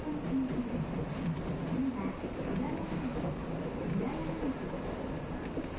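Electric train running along the track, heard from inside the driver's cab: a steady rumble of wheels on rail and running gear.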